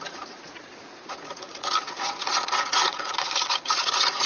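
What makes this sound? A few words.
running wheel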